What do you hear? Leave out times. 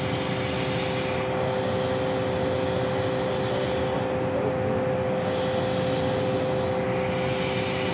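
Steady industrial plant noise: a mechanical drone with a constant low two-tone hum. A thin high-pitched whistle from air compressors comes and goes several times, along with a hiss that swells and fades.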